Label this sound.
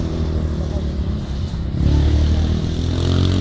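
truck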